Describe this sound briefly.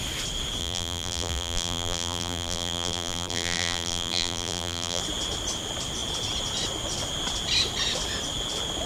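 Chorus of insects trilling steadily at a high pitch, with a fast, even pulsing.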